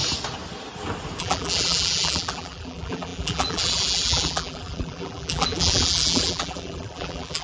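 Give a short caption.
Rotary perfume filling and crimping machine running.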